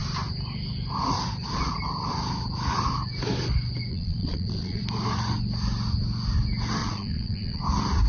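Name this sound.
pencil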